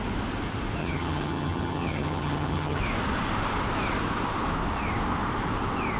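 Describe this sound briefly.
Road traffic on a city street, swelling as vehicles pass.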